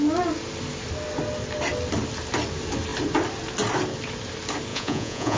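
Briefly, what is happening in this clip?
Chopped onions sizzling in hot oil in a metal pan as they are sautéed until soft, stirred with a metal spatula that scrapes and clicks against the pan at irregular moments.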